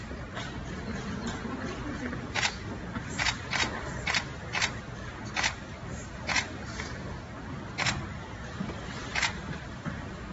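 Camera shutters clicking, about a dozen single faint clicks at irregular intervals, over a low room hum.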